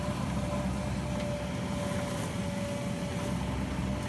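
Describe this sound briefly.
Cat 308E mini excavator's diesel engine running steadily under hydraulic load while it works a mowing bucket along a ditch bank, with a steady whine over the engine.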